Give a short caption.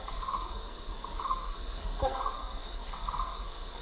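Hornbill calling.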